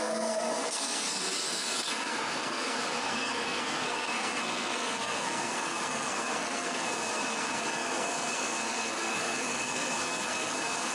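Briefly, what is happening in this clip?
A CTP plate processor running, with a steady whirring rush from its motors, fans and rollers as plates are fed through.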